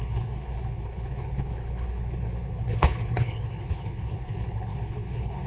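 Steady low hum of a supermarket's frozen-food aisle, with one sharp knock about three seconds in and a softer one just after.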